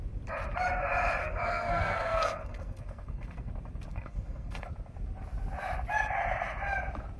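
A rooster crowing twice, each crow about two seconds long, a few seconds apart.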